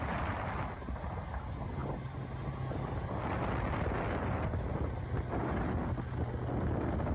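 Wind buffeting the microphone over the steady low drone of a moving vehicle's engine, heard from on board as it drives along.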